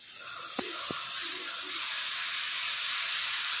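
Dosa batter sizzling on a hot iron tawa as it is spread round with a ladle: a steady hiss. Two short knocks come just under a second in, like the ladle touching the pan.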